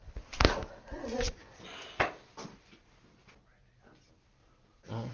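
Thoracic spine adjustment: one sharp, loud crack about half a second in as the chiropractor thrusts down on the patient's mid-back during her exhale, followed by a few softer pops. Short vocal sounds from the patient come between them, and a brief "oh" near the end.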